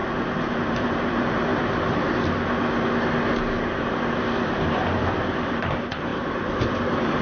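WMF Küchenminis Snack to Go food dehydrator running: its fan blows with a steady airy hum. A few light clicks come from apple slices and the plastic trays being handled.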